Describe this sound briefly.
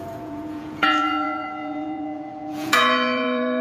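Church tower bells rung by their clappers for a call to mass.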